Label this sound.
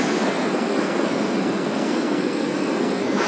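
machinery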